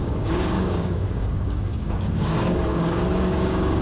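Solid-axle GMC 2500HD race truck's engine running hard under throttle, its note rising and falling as it revs, heard from inside the cab along with a few knocks.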